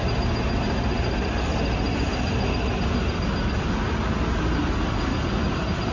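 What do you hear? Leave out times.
Steady low rumbling background noise of a large store's interior, with no distinct events.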